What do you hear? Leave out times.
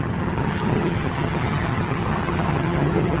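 Steady low rumble of road traffic, a constant hum with an even wash of outdoor noise over it.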